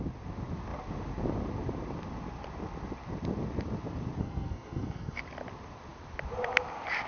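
Wind buffeting the microphone outdoors, a low, uneven rumble, with a few faint clicks and a brief tone and chirp about seven seconds in.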